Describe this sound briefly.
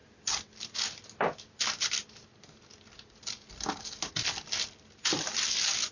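White tissue paper rustling and crinkling in irregular bursts as it is folded and smoothed around a print into a flat packet, with a few short soft knocks.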